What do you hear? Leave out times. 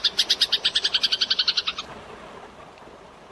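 Eurasian tree sparrows giving dense, rapid fighting chatter, with faint running water beneath.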